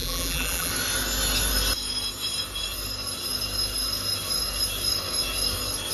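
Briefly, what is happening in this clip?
Steel blade blank pressed against a motor-driven grinding wheel: a continuous high-pitched grinding squeal of metal on abrasive.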